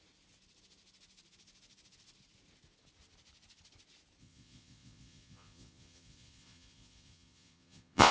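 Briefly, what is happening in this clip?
Fingers rubbing and scrunching hair in a head massage: a faint, crackling rustle.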